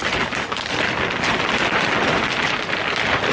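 Close rustling and crinkling as clothes and shopping bags are handled, a busy crackle of small scrapes with a louder one just before it stops.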